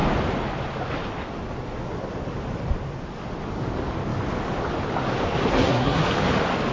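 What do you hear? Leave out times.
Small surf breaking and washing up the shore, with wind on the microphone.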